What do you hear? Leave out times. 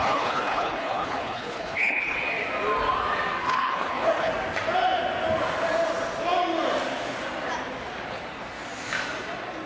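Ice hockey rink ambience: indistinct voices of players and spectators, with sharp knocks of sticks and puck against the ice and boards, echoing in a large arena.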